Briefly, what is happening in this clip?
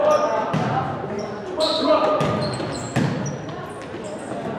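Volleyball rally in a gymnasium: the ball is struck with sharp smacks again and again, among shouts from players and spectators, echoing in the large hall.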